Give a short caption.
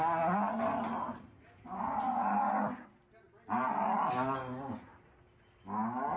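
Cattle mooing over and over.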